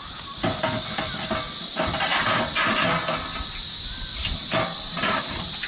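Metal knocks and clanks as a steel side plate is slotted into a Wood&Burn Camp Station fire-pit box, a string of separate knocks with the loudest about two and a half seconds in. A steady high hiss runs under it.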